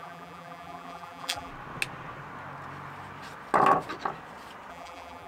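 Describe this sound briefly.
Snap-ring pliers and a metal clip ring clicking sharply a few times as the ring is worked off a CV joint.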